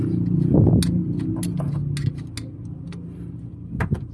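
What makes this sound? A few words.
locking pliers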